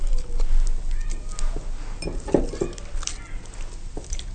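Light handling noises at a kitchen table: scattered small clicks and soft knocks, with a brief low sound a little past the middle.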